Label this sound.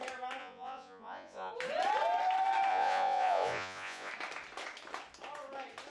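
audience applause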